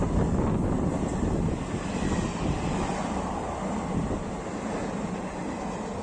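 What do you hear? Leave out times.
Passenger train running through a station, its locomotive horn sounding repeatedly.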